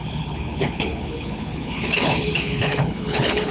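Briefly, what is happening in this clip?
SANY 220 hydraulic excavator's diesel engine running steadily under load while its steel bucket digs and pries at quarry rock.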